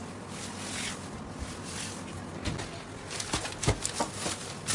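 Saree fabric rustling and swishing as hands unfold and spread it on a wooden table, with a few short knocks and taps in the second half, the loudest about four seconds in.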